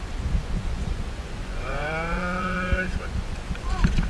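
A cow mooing once in the distance: a single drawn-out moo lasting just over a second, starting about two seconds in, faint over a low background rumble.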